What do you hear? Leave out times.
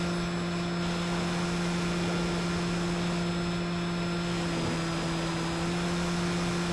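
Skywalker X5 flying wing's electric motor and pusher propeller running steadily in flight, heard close up from the plane itself, over a constant rush of air noise.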